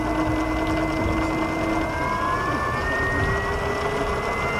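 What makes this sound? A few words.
RC helicopter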